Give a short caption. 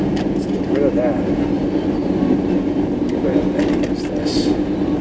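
Steady engine and tyre drone heard inside the cabin of a car driving at road speed, with faint voices now and then.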